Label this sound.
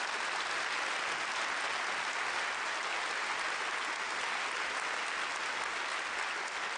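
audience applause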